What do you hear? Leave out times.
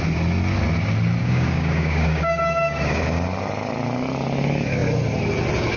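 Scania 164L 480's V8 on an open exhaust pipe pulling away under load. The revs climb and drop through several gear changes as it accelerates past.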